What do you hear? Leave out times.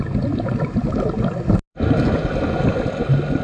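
Underwater sound of a scuba dive.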